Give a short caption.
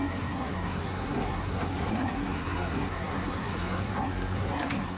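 Diesel engine of a JCB 3DX backhoe loader running steadily at idle.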